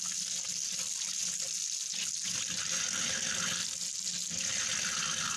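Kitchen tap running steadily while hands are washed under it; the water is shut off abruptly near the end.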